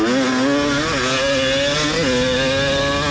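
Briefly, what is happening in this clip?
1991 Yamaha WR250 single-cylinder two-stroke motocross engine under race throttle, its revs climbing and dropping.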